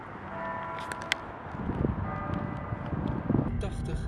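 Car driving along a road, heard from inside the cabin: a steady low road and engine rumble, with a few faint clicks about a second in.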